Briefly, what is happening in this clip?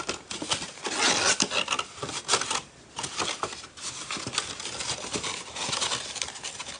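Cardboard mini shipping box being folded along its score lines and handled: irregular rustles, crinkles and light scrapes of stiff paper.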